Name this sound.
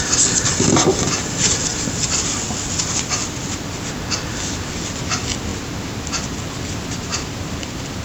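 yarn needle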